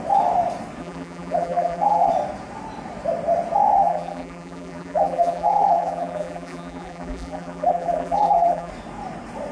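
Caged spotted dove cooing, a bird that keepers class as 'trơn ròng'. It gives five low coo phrases, one about every two seconds, with a longer pause a little past the middle.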